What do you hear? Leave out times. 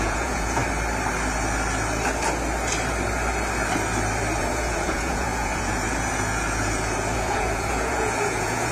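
Diesel engines of two hydraulic crawler excavators, one a Komatsu, running steadily under load as they dig soil, with a few short knocks.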